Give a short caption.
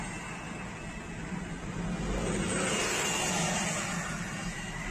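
Road and engine noise heard from inside a moving car.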